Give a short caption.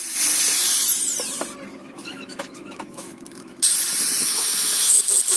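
Electric angle grinder cutting and grinding the steel of an old stone-saw blade, a high-pitched whine over the scrape of the disc on the metal.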